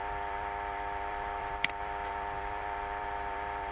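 Steady electrical mains hum on the recording, with a single sharp mouse click a little under two seconds in.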